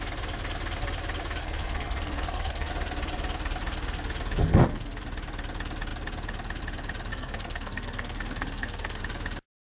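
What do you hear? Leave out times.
Ursus C-360 tractor's three-cylinder diesel engine running steadily, its injectors freshly regenerated and injection timing reset, which the owner says makes it run better.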